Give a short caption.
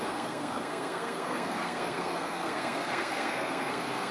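Steady hiss and patter of water-park spray jets splashing down into a shallow pool.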